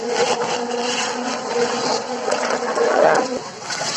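A perforated metal skimmer scraping and rubbing against a large aluminium karahi of milk, with liquid poured into the pan from a plastic jug near the end.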